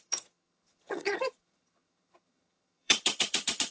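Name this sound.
hammer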